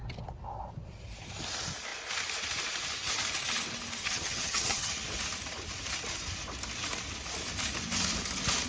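A thump at the start, then a steady rushing of wind on the microphone, with the light clicking rattle of a wire shopping cart pushed over snowy pavement.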